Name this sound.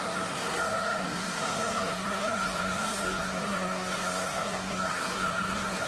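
diesel engine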